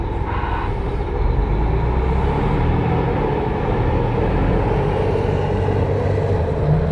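Caterpillar 980K wheel loader's C13 six-cylinder diesel engine running as the machine moves. A beeping alarm stops about half a second in.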